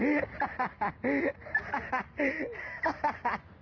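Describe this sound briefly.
Fast, excited human voices, talking and calling out in quick short syllables without clear words.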